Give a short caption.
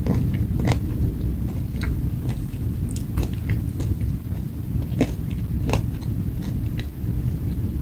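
A person chewing and crunching food close to the microphone.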